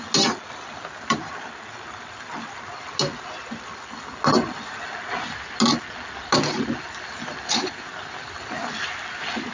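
Metal spatula clinking and scraping against a wok during stir-frying: about seven sharp, irregularly spaced clanks a second or so apart, over a faint background hiss.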